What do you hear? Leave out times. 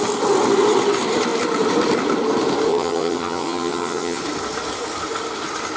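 Plarail toy train (E233 series 6000 Yokohama Line model, new-mechanism motor unit) running on plastic track, its small battery motor and gears whirring steadily.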